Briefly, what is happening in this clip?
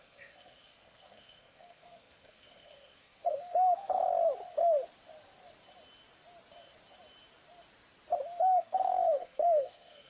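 Spotted dove cooing.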